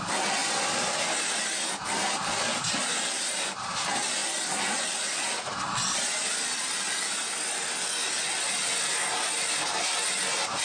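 Canister vacuum cleaner running with a steady hiss as its nozzle is drawn through a white Swiss shepherd's coat. The sound dips briefly several times, mostly in the first half.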